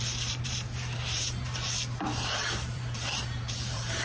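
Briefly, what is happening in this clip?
Paintbrush bristles stroking paint onto a painted wooden cabinet toe kick: repeated soft, scratchy brush strokes.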